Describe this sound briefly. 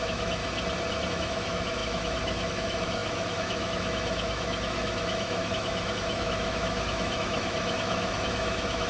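Vertical milling machine running.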